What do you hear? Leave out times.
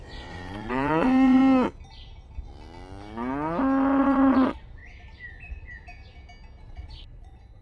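Cattle mooing.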